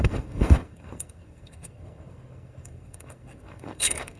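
Handling noise: rubbing and knocking as the phone doing the filming is moved and covered. There are two short bursts about half a second to half a second in, a few small clicks, and another brief burst near the end.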